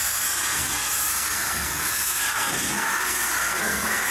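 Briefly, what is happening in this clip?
High-pressure washer jet spraying water onto a truck's cab and grille: a loud, steady hiss that wavers as the lance is moved over the surface.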